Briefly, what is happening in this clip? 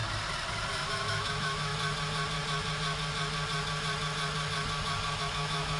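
Small DC gear motors driving a Raspberry Pi robot's wheels, running with a steady whir.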